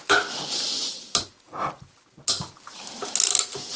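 Ratchet wrench with a 10 mm socket loosening a cylinder-head bolt: a few separate metal clicks as the tool is set and turned, then a quick run of ratchet clicks near the end.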